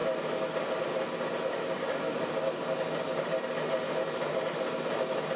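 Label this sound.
burner flame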